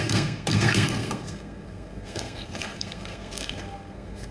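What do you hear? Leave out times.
Light clicks and the rustle of fine tobacco being handled.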